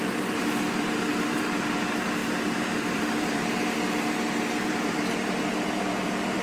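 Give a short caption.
Asphalt paver's engine running steadily at close range, a constant droning hum.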